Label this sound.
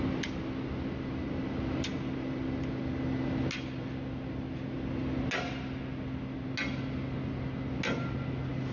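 magnet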